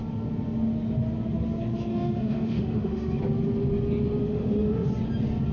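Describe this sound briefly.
Kawasaki Heavy Industries C151 train's GTO-VVVF traction motors whining as the train accelerates hard away from a station: several tones rise steadily in pitch over the low rumble of the wheels on the track, heard from inside a motor car.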